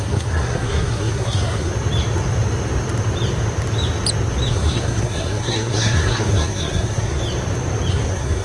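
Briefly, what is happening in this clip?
Many short, high bird chirps scattered irregularly, over a steady low rumble and a thin, steady high-pitched whine.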